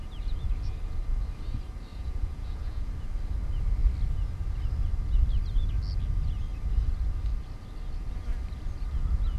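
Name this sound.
bird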